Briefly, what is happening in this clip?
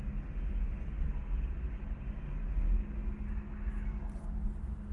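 A car cruising at highway speed, heard from inside: a steady low engine and road rumble with a constant hum, and a few light knocks.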